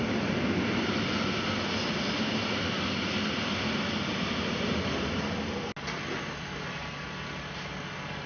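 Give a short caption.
Koleje Mazowieckie EN57AL electric multiple unit running along the platform close by, a loud steady rumble of wheels on rail with a faint whine.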